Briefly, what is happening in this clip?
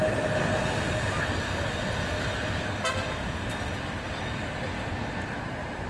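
Open-top Blackpool Balloon tram running past on the tramway.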